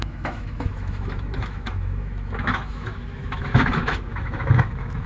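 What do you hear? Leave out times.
Diesel engines of a JCB backhoe loader and a tractor running steadily with a low drone.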